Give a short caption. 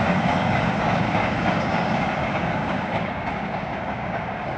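A steam-hauled goods train of steel mineral wagons rolling past, the wheels clattering over the rail joints. The sound fades steadily as the train draws away.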